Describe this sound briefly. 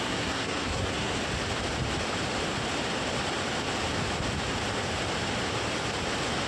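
Steady rain of a thunderstorm, an even hiss that holds constant throughout, with a few faint brief knocks.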